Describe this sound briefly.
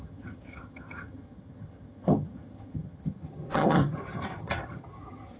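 Small hand wire cutters snipping through the thin leads of a wire harness.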